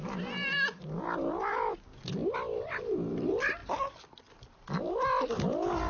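A domestic cat yowling in about four drawn-out calls that rise and fall in pitch.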